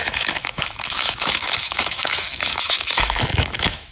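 Foil wrapper of a Panini Mosaic basketball card pack being torn open and crinkled in the hands: a dense run of crackling, with a louder crinkle and bump a little after three seconds in.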